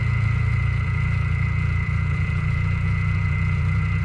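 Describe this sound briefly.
Motorcycle engine running under way, heard close up from the bike itself.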